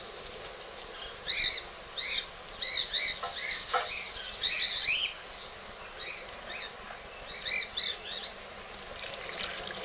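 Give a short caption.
Small birds chirping: many short, high chirps in quick clusters.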